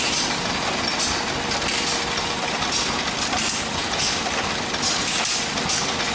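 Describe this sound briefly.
Single-cylinder stationary gas engines running together, with sharp exhaust pops at uneven intervals over a steady mechanical clatter.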